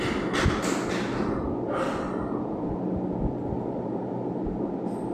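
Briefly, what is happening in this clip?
Steady low rumbling background noise.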